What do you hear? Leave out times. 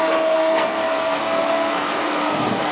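Tractor-mounted boom brush cutter running steadily as its cutting head works through dry brush: a loud, even machine noise with a steady whine over it.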